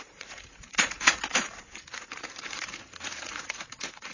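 A plastic packet of pasta crinkling in the hands as it is worked open, in irregular sharp rustles, loudest about a second in.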